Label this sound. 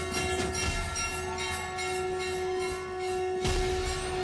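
conch shell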